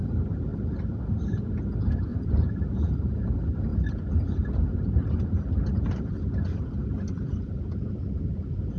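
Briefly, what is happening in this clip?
Car on the move heard from inside the cabin: a steady low rumble of engine and road noise.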